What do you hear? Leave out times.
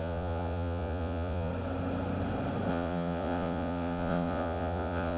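Volvo tracked excavator's diesel engine running steadily, with a thin higher tone over its drone, while it works trees and stumps with its bucket and thumb. Sudden knocks and cracks break in.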